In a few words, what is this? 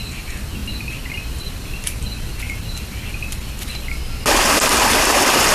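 stream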